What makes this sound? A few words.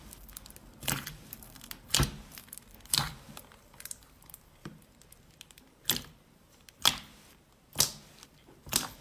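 slime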